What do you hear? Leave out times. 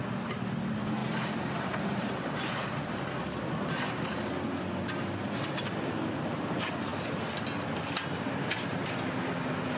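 Steady traffic and street noise, with frequent light clinks of metal spoons against steel cups and jars.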